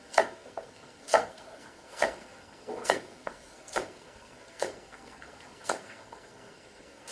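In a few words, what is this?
knife chopping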